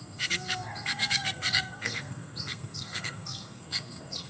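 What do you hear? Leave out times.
Sharp clicks and snaps of dry twigs being cut with a small hand cutter, with birds giving short, falling chirps over and over.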